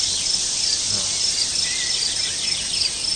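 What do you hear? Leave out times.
Summer countryside soundscape.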